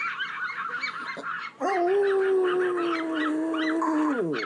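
Pomeranian howling: one long, steady howl that starts about two seconds in and slides down in pitch as it dies away. Rapid high chirping runs underneath throughout.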